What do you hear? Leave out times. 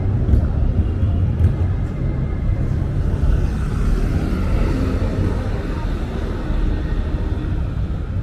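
City street traffic: a steady low rumble of engines.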